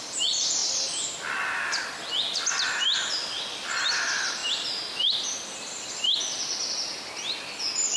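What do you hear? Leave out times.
Birds calling.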